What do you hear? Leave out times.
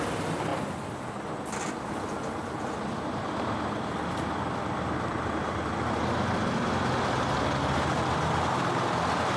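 Diesel engines of vintage AEC commercial vehicles driving past: first an AEC tractor unit pulling a trailer, growing louder as it passes.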